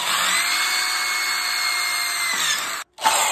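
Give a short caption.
Corded electric drill running as it bores an 8 mm hole through a rusty steel bumper bracket.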